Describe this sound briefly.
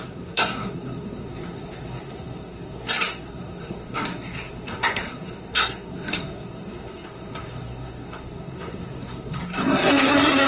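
A run of sharp knocks and clicks.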